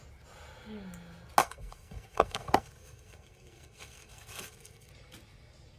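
Close-up handling noises: crinkling rustles with a sharp click about a second in and a quick run of clicks and knocks a second later, then a short rustle near the end.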